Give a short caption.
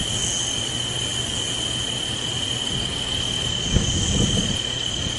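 A steady, high-pitched chorus of crickets and other night insects.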